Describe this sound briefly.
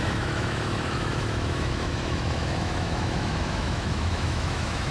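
Twin-engine Airbus A330 airliner's turbofan engines running on the runway: a steady, loud jet rumble.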